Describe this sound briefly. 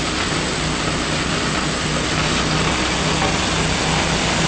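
Small engine driving a multifunction chopper-grinder, running steadily at speed while material is fed into the hopper and milled, with a constant hiss from the grinding chamber over the engine's hum.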